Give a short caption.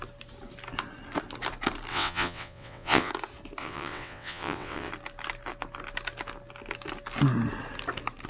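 Scratchy rustling and many small clicks of a motorcycle helmet's foam-and-fabric cheek pad and plastic shell being handled and pushed back into place.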